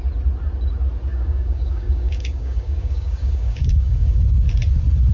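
Wind buffeting the microphone, a choppy low rumble that gusts stronger about two-thirds of the way through, with three short sharp clicks.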